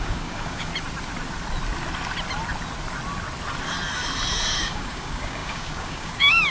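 Franklin's gull calls: scattered short nasal calls, a buzzier higher call about halfway and one clearer rising-and-falling call near the end, over a steady low background rumble.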